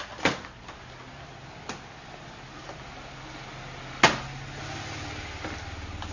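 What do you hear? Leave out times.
Tool and plastic-trim noises from dismantling a car door panel.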